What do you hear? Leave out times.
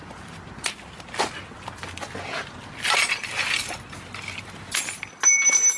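A truck wheel being fitted back onto the hub studs, with scattered knocks and metal clinks as the wheel seats and the lug nuts are handled.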